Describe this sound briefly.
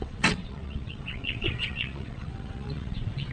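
Metal spoon and fork clinking on a plate while eating.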